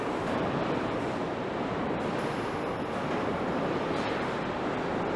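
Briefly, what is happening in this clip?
Steady rushing noise with no distinct events or changes.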